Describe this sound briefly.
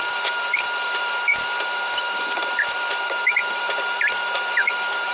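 A batter scoop working cupcake batter into a metal muffin tin: light clicks and many short, high squeaks scattered through, over a steady high-pitched hum.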